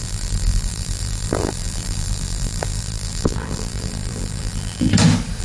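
Handling noises of a vintage metal hairdryer on a ceramic sink: a few small clicks and one sharp click, then a louder clunk near the end as it is picked up. The dryer is not running; only a faint steady hiss lies under it.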